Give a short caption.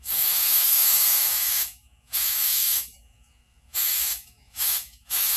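Aerosol can of 3M Super 77 spray adhesive hissing in five bursts.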